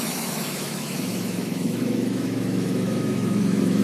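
A motor vehicle's engine running, its low hum growing steadily louder.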